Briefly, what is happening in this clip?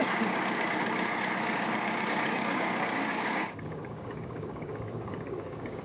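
Small fishing boat's engine running steadily.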